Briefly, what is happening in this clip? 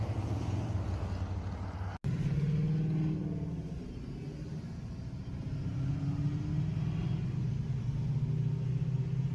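Cars' engines heard from inside a moving car's cabin: a steady low drone with engine notes rising and falling as the cars ahead rev up and ease off.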